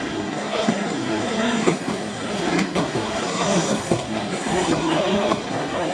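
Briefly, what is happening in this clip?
Moscow Metro train running past close by as it slows to arrive at the station: wheels clicking over the rail joints.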